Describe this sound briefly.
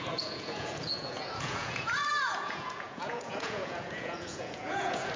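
A basketball bouncing and dribbling on a gym floor during a youth game, with sneakers squeaking in short high bursts and spectators' voices and shouts echoing through the large hall.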